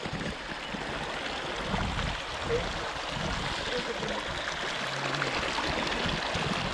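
Shallow rocky stream running over stones in small riffles, a steady rush of water.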